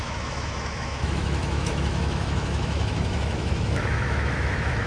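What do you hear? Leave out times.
Heavy truck engine idling steadily.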